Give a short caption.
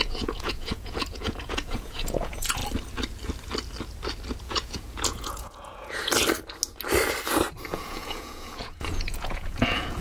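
A person eating close to the microphone, chewing and crunching mouthfuls of food in irregular bites.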